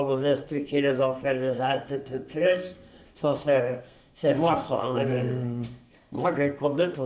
An old man memories : Florimond Marchal. He tells a friend, Bernard Sebille, his old remembrances about the local bells. This old kind guy lost his set of false teeth, it was hard for him to talk. He went to paradise on 2011, sebtember 3.